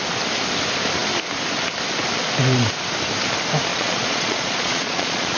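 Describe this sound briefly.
Steady rain falling on bamboo forest and on a thatched, tarp-covered shelter, an even hiss throughout. A few brief, faint pitched sounds rise above it now and then.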